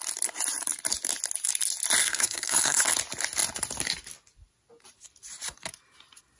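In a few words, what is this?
foil wrapper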